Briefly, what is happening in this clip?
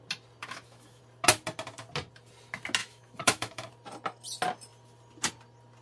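Metal cans and other kitchen items being picked up and set down on a granite countertop.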